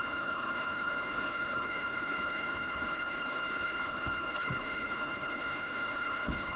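Steady electrical hiss with a constant high whine from the recording setup. A few faint short clicks come past the middle, the loudest a little before halfway through the second half.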